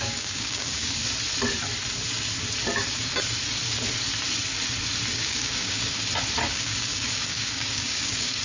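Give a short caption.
Bell peppers and egg sizzling in a hot stainless-steel frying pan, stirred with a metal spoon that clicks and scrapes against the pan every so often.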